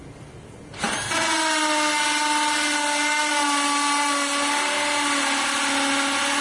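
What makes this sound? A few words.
cordless drill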